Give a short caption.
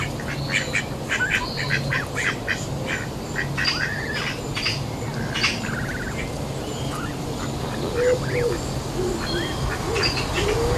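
Canada goose goslings and adult geese feeding on the ground.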